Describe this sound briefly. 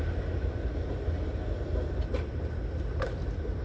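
Low, steady rumble of a departing freight train, with a faint steady high whine and a few faint clicks.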